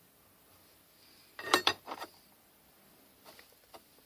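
Steel coupling parts clinking against each other and the lead screw as they are fitted by hand: a quick cluster of metallic clinks about one and a half seconds in, then two light clicks near the end.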